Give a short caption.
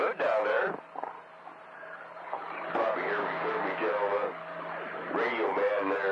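Voices coming through a CB radio receiver, narrow and thin, over a steady low hum and background noise.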